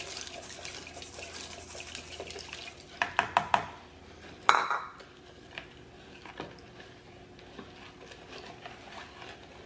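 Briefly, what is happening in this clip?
Spatula stirring potassium hydroxide flakes into water in a plastic bowl, dissolving the lye for a soap lye solution: light scraping and clinking against the bowl.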